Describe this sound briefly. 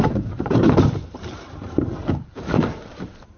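A sheet of Thermo-Ply sheathing being ripped by hand off wooden wall studs, its staples tearing loose.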